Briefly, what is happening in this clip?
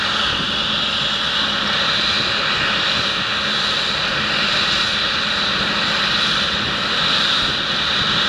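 Fendt 930 tractor's six-cylinder diesel engine running steadily under load, pulling a seed drill and press across ploughed ground, with a steady high whine over the engine note.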